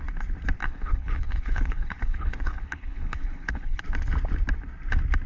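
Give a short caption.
Mountain bike riding fast down a rough dirt forest trail: wind buffeting the camera microphone, tyres rolling over dirt and roots, and the bike rattling with dense, rapid clicks over the bumps.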